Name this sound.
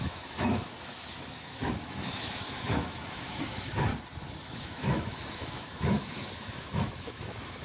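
steam locomotive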